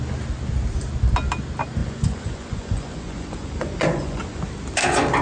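Scattered light clicks and taps, with a sharper knock about three and a half seconds in and a short louder clatter about a second later.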